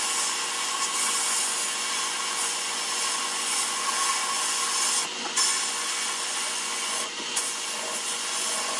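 Sandblast cabinet blast gun spraying abrasive media against a small steel toy truck part: a steady loud hiss over a steady hum. The blast stops for a moment twice in the second half as the trigger is let off.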